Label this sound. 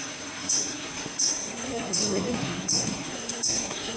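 hummingbird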